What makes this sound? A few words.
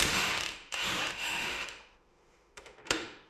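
impact wrench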